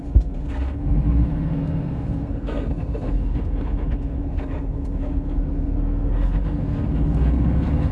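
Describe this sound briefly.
A 1965 Porsche 912's air-cooled 1.6-litre flat-four engine pulling the car along, heard from inside the cabin with road noise.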